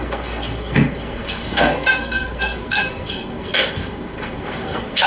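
Utensils clinking against cups and jars: about eight separate sharp clinks spread irregularly, each with a brief ringing tone.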